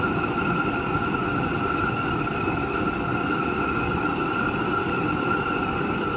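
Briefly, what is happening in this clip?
Propane burner of a homemade forge hissing steadily as gas flows, with a high, steady whistle over the hiss.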